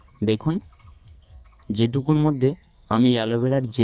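Domestic fowl calling: a short call about half a second in, then longer, wavering calls from about two seconds in.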